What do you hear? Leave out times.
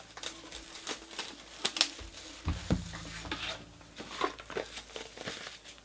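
Hands opening a trading card box.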